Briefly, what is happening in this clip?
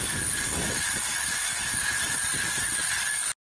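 Handheld angle grinder running with its disc held against the stone, a steady high whine over a gritty grinding hiss.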